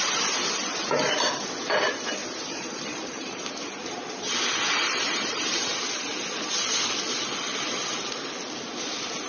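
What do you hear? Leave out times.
Ragi dosa batter sizzling on a hot oiled pan as small rounds are ladled on. The hiss swells several times as fresh batter meets the pan.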